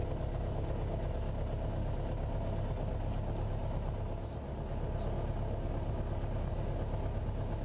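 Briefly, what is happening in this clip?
Floatplane's piston engine and propeller running steadily on the water.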